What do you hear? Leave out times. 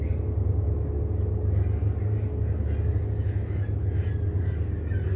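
Steady outdoor background.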